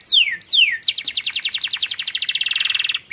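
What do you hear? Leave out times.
Domestic canary singing: fast repeated runs of falling whistled notes and quick trills.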